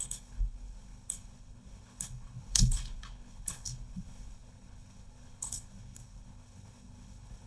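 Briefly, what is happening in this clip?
Irregular clicks from a computer mouse and keyboard while drawing on screen, a few louder than the rest.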